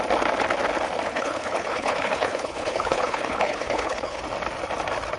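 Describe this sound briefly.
Tenspeed 9522-3 RC car's small electric motor and gears running, a steady whir with a rattle, growing gradually fainter.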